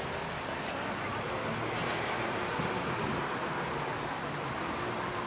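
Classic cars driving slowly out of a lot, a steady wash of engine and road noise without distinct revs or bangs.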